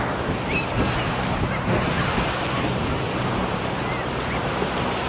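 Ocean surf washing onto a beach, with wind buffeting the microphone, cutting in abruptly just after the start.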